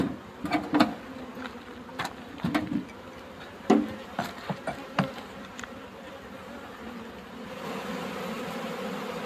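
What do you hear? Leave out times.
Honeybees buzzing in an opened hive.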